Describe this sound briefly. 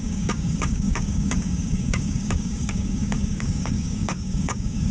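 Hammer blows chipping apart a hot plaster investment mould around a fresh metal casting.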